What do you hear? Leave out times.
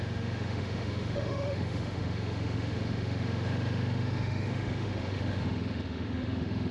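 Honda CB500X's parallel-twin engine running steadily under way.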